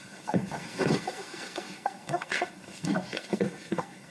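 Scattered knocks and rustles of a plastic bowl and laundry basket as a two-week-old puppy is handled and set back among its littermates, with faint puppy squeaks near the end.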